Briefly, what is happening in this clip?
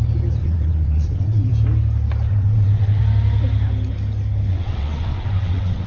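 A steady low hum.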